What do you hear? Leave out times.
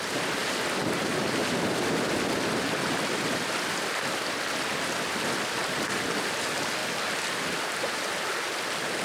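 Wind gusting, a loud rushing noise that swells and eases several times.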